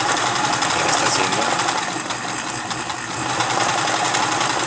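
Janome household sewing machine running at a steady sewing speed, needle and feed clattering rapidly as it stitches a pattern stitch. It stops abruptly near the end.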